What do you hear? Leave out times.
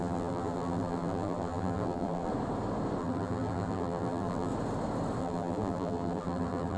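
Heavy diesel truck engines running steadily, a continuous low rumble with no change in speed.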